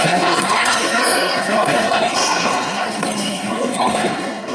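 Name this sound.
basketball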